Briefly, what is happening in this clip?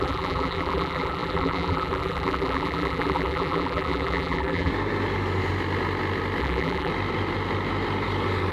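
Fiat 480 tractor's three-cylinder diesel engine running steadily under load, driving a wheat thresher and putting out black exhaust smoke, with a steady high whine above the engine note.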